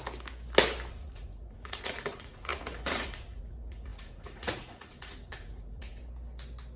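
Plastic and foil snack bags crinkling and crackling as they are handled and the popcorn bag is opened, in irregular rustles and clicks with a sharper crackle just under a second in.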